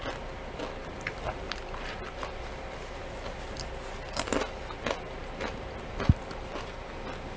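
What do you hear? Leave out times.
A person chewing crunchy food with mouth and teeth sounds, with a few sharp crisp crunches.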